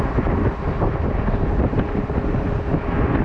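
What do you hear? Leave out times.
Wind buffeting the microphone of a bicycle-mounted camera while riding at speed on an asphalt road. Under it runs a steady whine that slowly drops in pitch.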